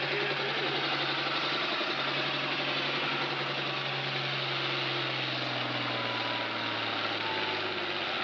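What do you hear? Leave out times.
Farm-stock diesel tractor engine running flat out under load as it drags a weight-transfer pulling sled. Its note holds steady and high.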